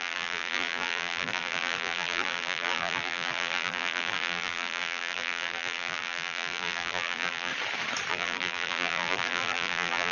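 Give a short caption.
Steady heavy rain falling, a constant even hiss of drops on wet surfaces.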